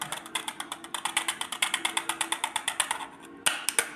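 A steel spoon scraping and clicking against the inside of a thin plastic cup as slaked lime is knocked off it: a rapid, even run of clicks, about ten a second, that stops about three and a half seconds in.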